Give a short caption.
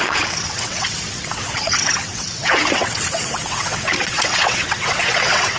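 An Asian elephant wading and splashing in a pool of rainwater.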